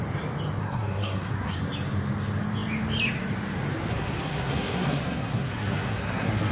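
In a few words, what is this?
bird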